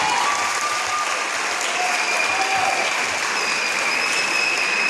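Audience applause, a dense steady clapping, with long high-pitched cheers held over it from about two seconds in.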